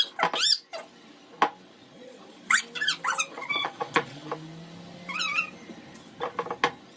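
A pet whining: three short, high-pitched squeaky whines that glide up and down, with a few soft knocks in between.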